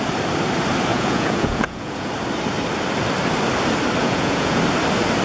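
River in flood rushing past, a dense steady noise of fast, muddy floodwater carrying logs and debris. The level drops suddenly about one and a half seconds in and builds back over a second.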